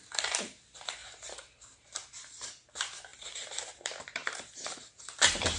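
Sheet of origami paper crinkling and rustling in irregular bursts as it is folded and squeezed by hand, with a soft thump near the end.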